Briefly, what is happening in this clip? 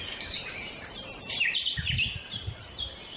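Many birds chirping and calling at once, a dense run of short chirps and trills. A low rumble comes and goes underneath.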